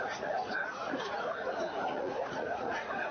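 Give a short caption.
Background chatter of several voices, with sharp clicks and cracks from a large catla carp being cut against an upright fixed blade.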